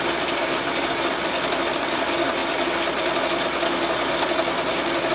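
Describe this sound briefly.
Metal lathe running, probably in back gear, its gear train whirring steadily while a single-point tool chases internal threads in a chuck backing plate.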